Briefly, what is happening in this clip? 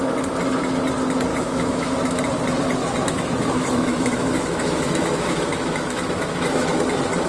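Class 08 diesel shunter's English Electric six-cylinder engine running steadily as the locomotive moves along the track, a low even drone.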